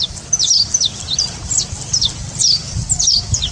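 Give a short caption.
Saffron finch chirping.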